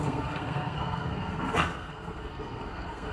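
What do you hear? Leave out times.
ZCU20 diesel-electric locomotive standing and idling with a steady rumble and hiss.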